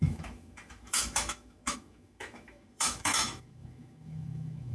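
Aluminium CanCooker lid being fitted and its latch clamps fastened: a series of light metal clicks and clanks, with a louder clank near the end.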